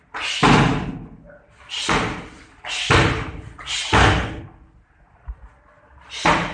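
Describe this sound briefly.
Gloved punches and kicks landing on a coach's hand-held strike pads.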